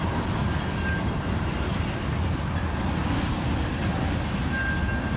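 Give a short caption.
Freight train cars rolling steadily past: tank cars, covered hoppers and boxcars, with a continuous rumble of wheels and a clickety-clack over the rail joints. A thin high tone comes and goes several times.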